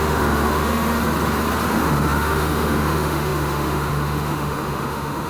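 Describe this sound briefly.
Kubota M6240SUH tractor's diesel engine running steadily under load while its rear rotary tiller churns through flooded paddy mud.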